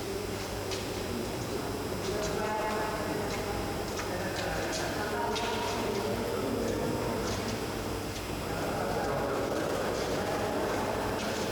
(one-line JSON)
{"title": "Berlin Klosterstr - quiet subway station", "date": "2009-12-06 22:15:00", "description": "sunday night quiet subway station. buzz and beeps of lamps and electric devices. people talking. steps.", "latitude": "52.52", "longitude": "13.41", "altitude": "39", "timezone": "Europe/Berlin"}